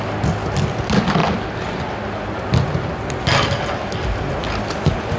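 Footballs being kicked and juggled: about half a dozen separate sharp thuds of boot on ball, the loudest a little over half a second in and another near the end, over a steady low hum.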